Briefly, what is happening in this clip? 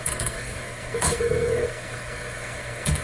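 Computer keyboard typing: a few light key clicks.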